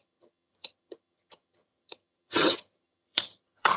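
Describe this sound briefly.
Close-up biting and chewing of broken pieces of fired terracotta clay cup, as irregular sharp crunches.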